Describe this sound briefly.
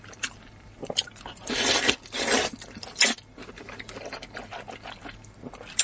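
Close-up slurping and wet chewing of wide flat noodles in sesame sauce, in irregular short bursts with sharp clicks of the mouth.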